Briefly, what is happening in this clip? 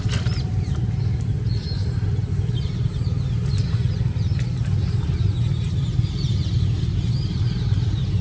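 Steady low rumble with short faint high chirps scattered through it.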